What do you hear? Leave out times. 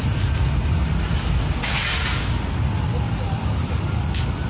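Street traffic rumbling steadily.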